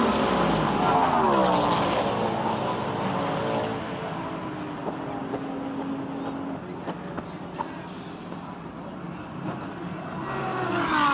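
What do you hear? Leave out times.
Prototype race cars passing one after another at speed, each engine note sliding down in pitch as the car goes by. There are several passes.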